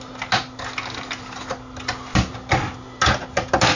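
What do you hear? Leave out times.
Irregular clicking and knocking of plastic and sheet metal as an opened DVD player's chassis and front panel are handled and shifted on a workbench.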